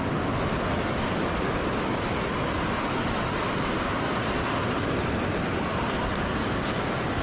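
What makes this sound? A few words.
ocean waves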